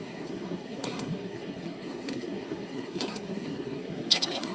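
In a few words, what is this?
road traffic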